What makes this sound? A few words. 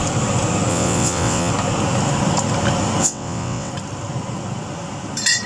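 cooking pot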